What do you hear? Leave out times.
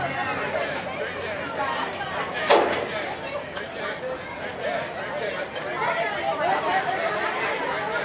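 Many voices chattering at once, an indistinct babble of talk.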